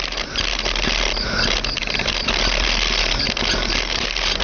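Bicycle rolling over a rough concrete lane: a steady rush of noise with many small rattles and clicks.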